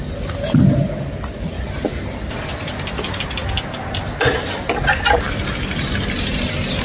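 Bicycle rear freewheel hub ticking in a fast run of clicks as the bike is wheeled, with a single loud thump about half a second in and a sharp knock a little past halfway.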